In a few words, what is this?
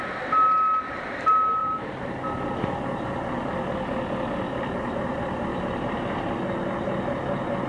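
reversing alarm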